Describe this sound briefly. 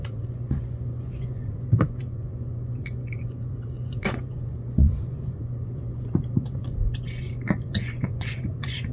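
Scattered soft clicks, taps and scrapes of a small plastic toy spoon and bottle against a Baby Alive doll's hard plastic mouth, over a faint steady low hum.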